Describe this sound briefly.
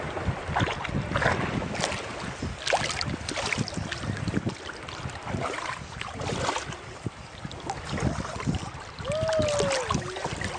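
Shallow seawater sloshing and splashing close to the microphone as a child moves about in it, with wind rumbling on the mic.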